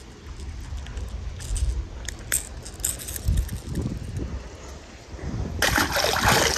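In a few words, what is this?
fish splash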